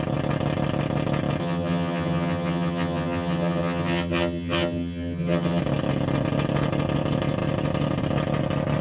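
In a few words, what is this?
car engine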